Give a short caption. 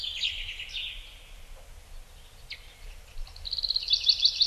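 A songbird singing the same short phrase again and again.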